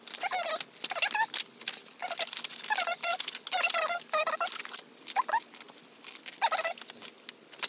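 A small animal squeaking and chirping in many short, high-pitched calls that bend up and down in pitch.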